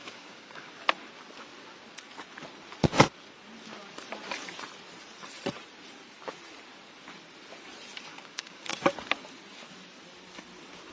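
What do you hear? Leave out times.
Footsteps and brushing through undergrowth on a forest trail, with scattered sharp snaps or knocks.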